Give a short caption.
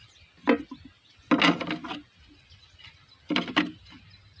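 Wooden beehive box being taken apart by hand: a string of separate knocks and clunks of wood on wood as the lid, top bars and box are lifted and set down, ending in a longer run of rattling clatter.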